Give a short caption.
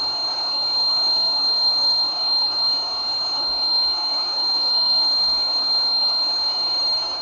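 Electric air blower running steadily, blowing air through a hose into an inflatable suit to keep it inflated.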